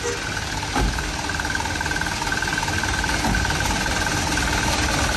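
Steady low rumble of an idling truck engine, with two dull thumps about a second in and about three and a half seconds in.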